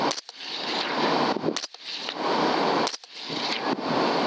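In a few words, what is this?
rifle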